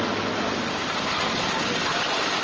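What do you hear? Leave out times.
Busy construction-site and street noise: engines running steadily, from traffic and site machinery such as a small excavator, in a dense wash of sound.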